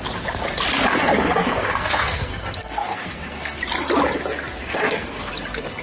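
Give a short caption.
Stand-up paddleboard paddle stroking through pool water.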